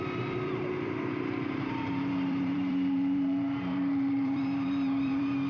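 Live rock band's distorted electric guitars ringing out a held chord that shifts to a lower sustained note about two seconds in and dies away near the end, with crowd voices above it.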